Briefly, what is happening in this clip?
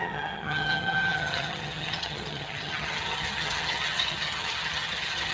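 Raw plantain slices sizzling in shallow oil on a nonstick tawa as they are laid in.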